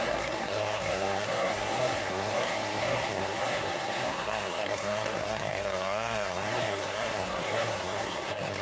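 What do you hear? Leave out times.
Old two-stroke chainsaw running hard while ripping lengthwise through a plank of hard marsawa batu timber. Its engine pitch wavers rapidly up and down.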